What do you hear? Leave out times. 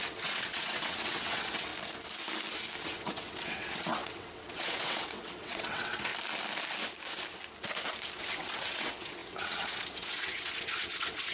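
Plastic bubble wrap crinkling and rustling as hands work at unwrapping a package, with dense little crackles.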